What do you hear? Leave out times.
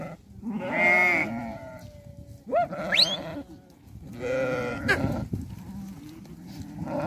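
Flock of sheep bleating.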